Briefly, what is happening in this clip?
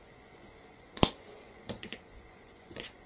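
Scattered light clicks and taps of small craft tools and a plastic syringe being handled and set down on a tabletop, over faint room tone.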